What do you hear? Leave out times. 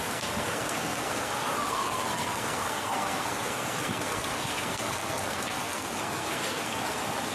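Steady rain falling, with scattered drops ticking close by. A siren wails.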